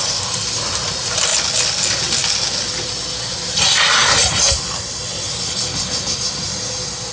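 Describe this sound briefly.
AirVac central vacuum hose drawing air with a steady hiss.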